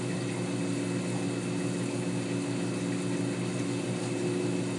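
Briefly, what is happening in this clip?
Saltwater reef aquarium's water pump running: a steady hum with water flowing and trickling underneath.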